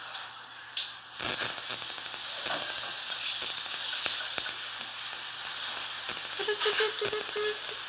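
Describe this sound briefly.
Food sizzling in a pan.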